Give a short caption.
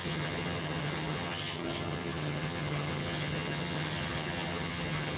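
Container wagons of a mineral sands freight train rolling past: a steady rumble of steel wheels on rail.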